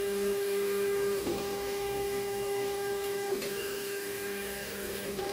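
CNC AutoBlaster's gantry drive motors whining faintly and steadily as the blast head traces the programmed box outline in a contour run, the tone breaking and shifting briefly about every two seconds.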